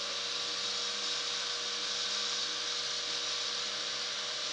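Cotton candy machine running: its spinner head whirs steadily, with a steady hum and an even hiss over it, as sugar floss is flung out into the bowl.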